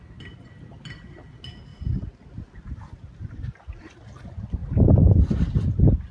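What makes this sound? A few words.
wind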